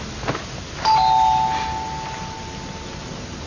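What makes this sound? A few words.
doorbell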